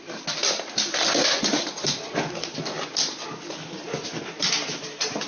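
Dogs moving about on a hardwood floor: irregular clicks and scuffles, thickest about a second in.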